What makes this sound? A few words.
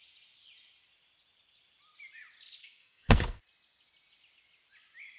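plastic stakes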